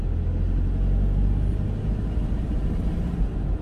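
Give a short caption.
Car cabin road noise.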